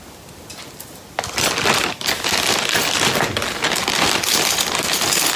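Rummaging in a bag of costume jewelry: crinkling of the bag with many small clicks, starting about a second in and going on busily.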